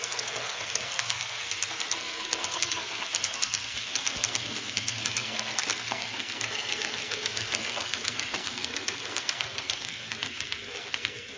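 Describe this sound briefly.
N-scale model train running on its layout track: a Minitrix DR class 01.5 steam locomotive model with no sound module, pulling a train of coaches. Its small electric motor and gearing give a steady whir, and the wheels make a fine, rapid clicking and rattling on the rails.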